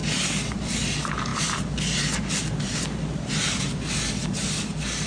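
Flat paintbrush stroking acrylic paint onto the hard shell of a gourd in long strokes: a faint, quick swish repeated about twice a second.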